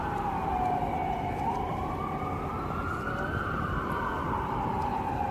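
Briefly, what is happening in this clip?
Emergency vehicle siren.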